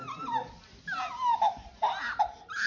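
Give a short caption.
People laughing in repeated bursts, with high rising and falling vocal sounds between them.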